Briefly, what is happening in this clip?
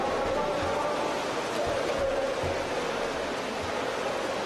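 Referee's whistle sounding three short blasts.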